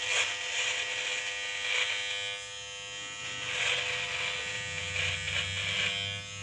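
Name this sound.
hair trimmer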